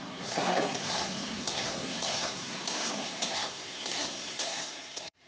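Metal spatula stirring and scraping sliced raw papaya frying in mustard oil in a metal kadai, with a steady sizzle and repeated scrapes against the pan; the sound cuts off abruptly near the end.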